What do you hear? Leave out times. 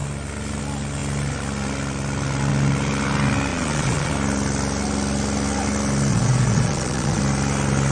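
Diesel tractor engine running hard under heavy load as it drags a sandbag-weighted disc harrow through deep soil.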